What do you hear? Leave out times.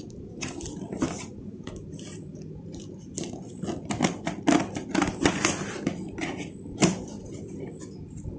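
Scissors snipping through the packing tape and brown paper wrapper of a parcel, with the paper crinkling and tearing as it is pulled open.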